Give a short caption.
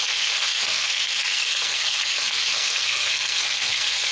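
Lamb kidneys frying on maximum heat in oil in a cast-iron pan: a steady, loud sizzle, with the kidneys releasing their juice into the hot oil.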